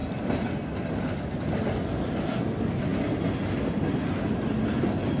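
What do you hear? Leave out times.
Freight train rolling past, its cars' wheels clacking over the rail joints.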